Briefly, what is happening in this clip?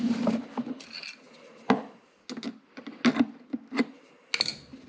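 Irregular clicks, knocks and scrapes of hands and a tool working a worm-drive hose clamp loose on the rubber intake boot of a plastic motorcycle airbox, over a steady low hum.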